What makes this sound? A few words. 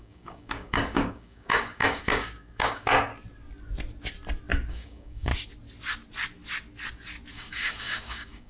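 hand tapping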